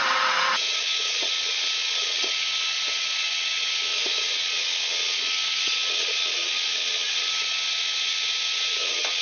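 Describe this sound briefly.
Bench drill press running and boring holes in plywood: a steady motor whine over the hiss of the bit cutting.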